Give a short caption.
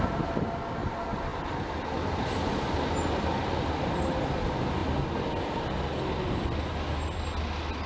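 Running noise of a Budapest tram heard from on board: a steady rumble and hum of wheels and traction equipment.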